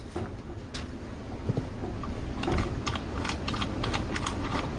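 Light metal clicks and taps from hand tools being handled on a small four-stroke engine's head, a few at first and then a quick, irregular run of them in the second half.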